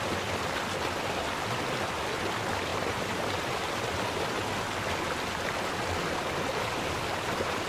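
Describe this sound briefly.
Steady rush of a flowing stream, with no break or change.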